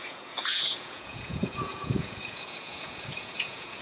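A page of a paper colouring book being turned by hand: a brief papery swish just under a second in, then a few soft low bumps as the page is laid down and the book is handled.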